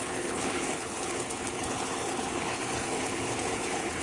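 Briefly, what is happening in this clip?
Cornbread batter frying in hot oil in a preheated cast iron skillet: a steady crackling sizzle, the hot oil crisping the crust. A faint steady hum runs underneath.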